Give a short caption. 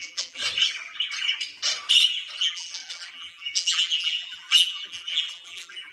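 Pet budgerigars chattering together without pause: a dense stream of short chirps and calls from several birds at once.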